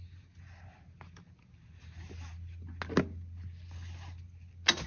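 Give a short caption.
A webbing strap rustling and sliding as it is handled around a tree trunk and let drop, with a few sharp knocks.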